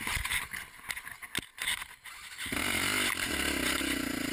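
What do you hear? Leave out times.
Off-road motorcycle engine revving up and down while riding on loose gravel, with stones and parts clattering.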